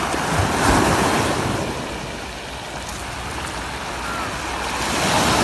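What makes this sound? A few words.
sea waves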